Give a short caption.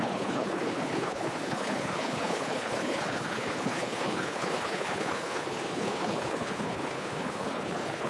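Rushing water, a steady even hiss with no breaks.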